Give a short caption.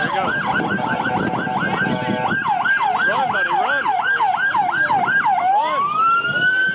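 Ambulance siren switching between patterns.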